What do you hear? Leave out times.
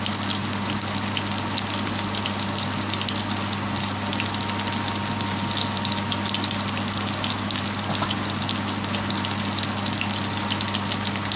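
Oil sizzling around minced-meat patties (keema bora) shallow-frying in a pan, with a dense, steady crackle. A steady low hum runs underneath.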